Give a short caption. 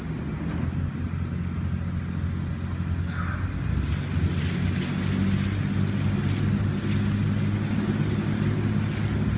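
Passenger ferry's engine heard on board, a low steady drone.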